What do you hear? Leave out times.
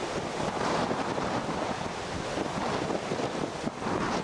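Strong wind buffeting the microphone over the steady wash of heavy storm surf breaking on the shore and the breakwater.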